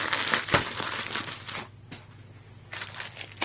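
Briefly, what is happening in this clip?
White plastic mailer bag crinkling in the hands as it is opened and its contents pulled out.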